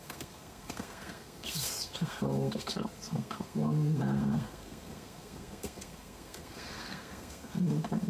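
A person's low wordless voice in two short spells, one about two seconds in and one near the end, over faint clicks of small craft pieces being handled.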